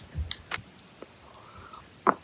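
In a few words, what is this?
fingernail tapping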